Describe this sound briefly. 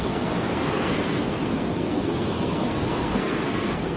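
Ocean surf breaking and washing on the beach, a steady rush with wind buffeting the microphone.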